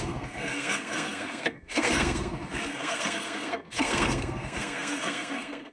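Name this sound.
snowmobile engine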